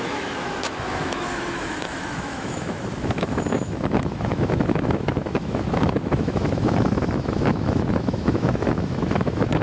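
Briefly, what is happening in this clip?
Open-top bus driving along, its engine and road noise heard from the open top deck.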